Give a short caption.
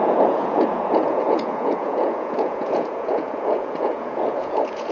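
Handheld home fetal Doppler playing an 11-week fetus's heartbeat through its speaker: a fast, even pulsing at about 160 beats a minute.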